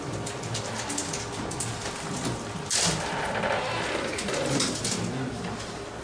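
Low room murmur with a single sharp knock about halfway through, and a few lighter clicks.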